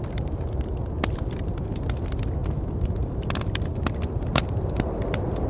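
Wood campfire crackling with scattered sharp pops, one louder pop about two-thirds of the way through, over a steady low rumble of wind.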